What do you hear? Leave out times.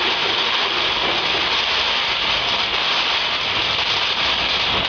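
Roasted peanuts rattling and pouring out of a drum roaster as it discharges: a dense, steady hiss of many small clicks.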